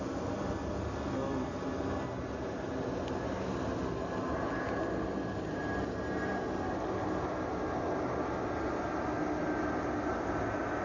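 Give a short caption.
Jet engines of an Airbus A330 widebody twin-jet climbing out after take-off: a loud, steady rumble with a faint whine that slowly falls in pitch.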